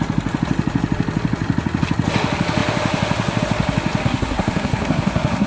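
Diesel engine driving a rice thresher, running steadily with a fast, even beat. About two seconds in, a louder rushing whir joins it as rice stalks are fed into the threshing drum.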